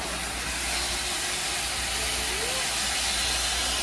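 A 1922-built 8620-class (Hachiroku) steam locomotive standing still and hissing steam steadily, with a low hum underneath.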